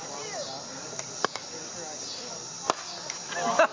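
Pickleball paddles hitting the plastic ball in a serve and return: two loud, sharp pops about a second and a half apart, with fainter ticks around them.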